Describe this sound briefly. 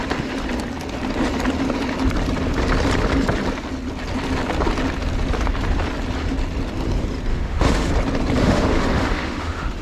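Giant Trance 3 full-suspension mountain bike rolling fast down a dirt trail.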